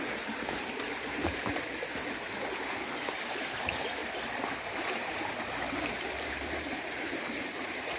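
Shallow river running over stones: a steady rippling rush of water.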